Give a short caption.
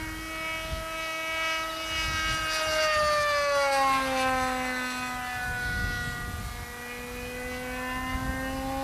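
Radio-controlled pylon racer's OS 25FX two-stroke glow engine with a Hattori muffler, running at full speed in flight.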